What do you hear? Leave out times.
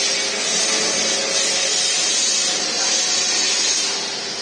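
Steady workshop machine noise, a loud hiss, broken by two sudden cuts.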